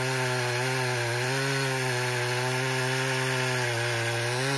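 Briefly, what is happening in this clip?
Echo CS-590 TimberWolf two-stroke chainsaw with a 24-inch bar running at full throttle through a poplar log. Its pitch sags and recovers as the chain loads up in the cut.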